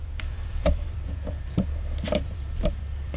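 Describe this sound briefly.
Water pouring and splashing out of a disconnected exhaust-manifold drain hose on a marine V8: the engine's raw cooling water being emptied for winter storage.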